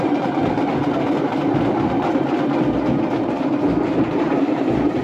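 Loud, fast, unbroken drumming, the rapid beats running on without a pause.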